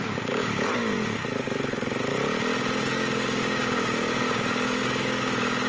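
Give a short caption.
Yamaha YZ250F four-stroke single-cylinder motocross engine revved on the stand, the throttle blipped in several quick rises and falls.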